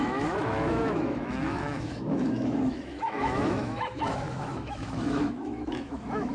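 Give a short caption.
Many animal calls overlapping, loud and continuous, with long calls that bend up and down in pitch.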